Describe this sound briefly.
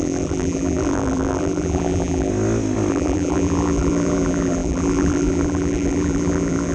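Suzuki DR-Z400 single-cylinder dual-sport motorcycle engine running while riding. Its pitch rises and falls again and again as the throttle is opened and closed.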